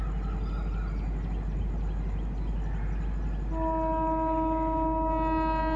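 An Indian Railways electric locomotive approaching with a steady rumble, then sounding one long horn blast about three and a half seconds in that lasts nearly three seconds and starts again right at the end.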